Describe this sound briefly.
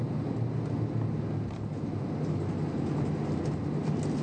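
Cabin noise of an Airbus A319 airliner slowing down on a wet runway after landing: a steady low rumble from the aircraft rolling on its landing gear and the engines running, with small irregular bumps.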